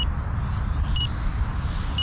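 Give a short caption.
Electric RC plane's brushless motor and propeller whining, the pitch dipping and swelling briefly as the throttle is worked.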